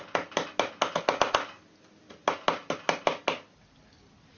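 Rapid hard knocks of a plastic utensil jabbing at banana pieces stuck together, to break them apart, about six a second. It pauses briefly a little under two seconds in, then goes on for about another second.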